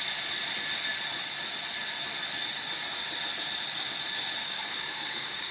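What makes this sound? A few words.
band saw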